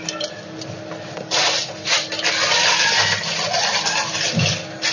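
Rubbing and scraping of hand and metal as the nut of a stainless braided flexible connector hose is screwed by hand onto a wall-mounted angle valve, starting about one and a half seconds in.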